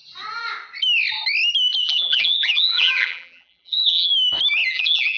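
Oriental magpie-robin singing: two loud phrases of rapid, varied whistled notes that jump up and down in pitch, with a short break about three and a half seconds in.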